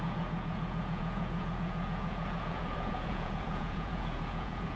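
Diesel engine of the market train running steadily at low revs: a low rumble with a fast, even throb.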